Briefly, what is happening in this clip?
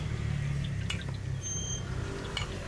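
Metal ladle and long metal rod scooping and scraping batter in a stainless steel bowl, with scattered sharp clinks of metal on metal, over a steady low background rumble.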